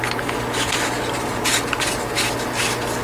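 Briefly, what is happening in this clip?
A plastic telephone handset being handled and put back together: scattered small clicks, taps and rubbing, with a few sharper clicks.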